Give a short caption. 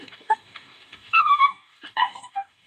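Dog whining.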